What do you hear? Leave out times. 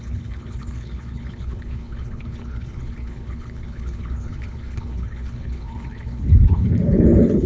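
Garden pond water feature trickling steadily.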